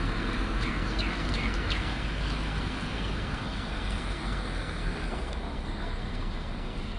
空軍五村, Hsinchu City - PARKING LOT
A group of older people are here to chat and exercise, Birds sound, traffic sound, PARKING LOT, The parking lot was formerly the residence of the soldier, Binaural recordings, Sony PCM D100+ Soundman OKM II